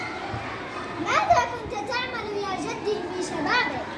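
Children's voices: girls talking, with the bright, high pitch of young speakers.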